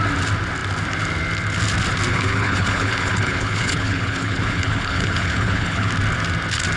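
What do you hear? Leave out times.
2006 Arctic Cat Sabercat 700 snowmobile's two-stroke twin engine running under way, heard from the rider's seat, its pitch rising and falling with the throttle.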